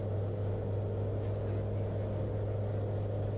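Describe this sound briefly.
Suzuki outboard motor running steadily under way, a constant low hum, with the rush of wind and water past the boat.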